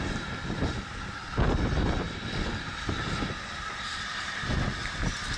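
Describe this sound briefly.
BR Standard Class 5 4-6-0 steam locomotive No. 73050 running slowly up to and alongside the listener: a steady hiss of steam over the uneven rumble and clank of the engine on the rails.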